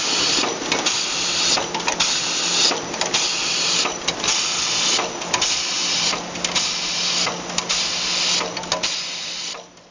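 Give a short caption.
Brass rifle-case manufacturing machines running. First a case-processing machine clatters unevenly over a low hum.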